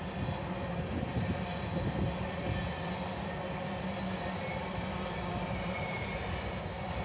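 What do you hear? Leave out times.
Freight train of covered hopper cars rolling past: a steady rumble of steel wheels on rail.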